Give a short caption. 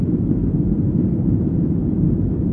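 Boeing 737-900ER's CFM56-7B turbofan engines at take-off thrust, heard from inside the cabin as a steady low rumble with rushing air. It runs through lift-off and into the climb.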